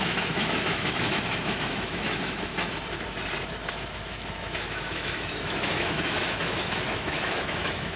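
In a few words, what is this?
freight train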